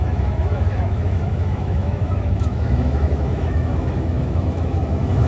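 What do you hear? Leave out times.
Drag-racing cars' engines at full throttle.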